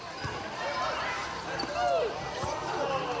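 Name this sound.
volleyball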